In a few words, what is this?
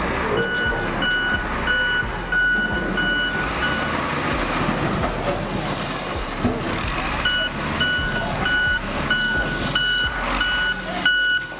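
wheel loader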